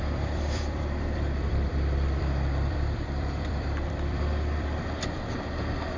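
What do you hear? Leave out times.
John Deere 7800 tractor's six-cylinder turbo diesel engine running, heard from inside the cab.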